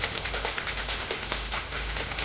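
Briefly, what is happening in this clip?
A bottle of acrylic pouring paint being shaken hard, giving a quick, irregular liquid clicking and rattle throughout, over a steady low hum.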